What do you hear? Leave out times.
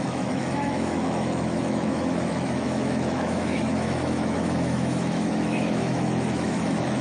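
Twin-turboprop airliner taxiing.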